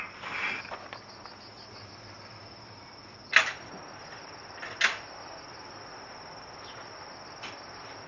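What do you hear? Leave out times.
A steady high insect trill runs throughout.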